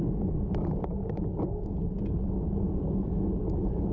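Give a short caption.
Steady wind rumble and road noise on a camera riding on a road bicycle climbing at about 20 km/h, with scattered small clicks.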